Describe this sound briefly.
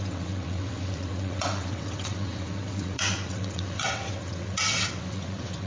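A plastic spatula scraping and scooping creamy penne pasta from a pot into plastic takeaway containers.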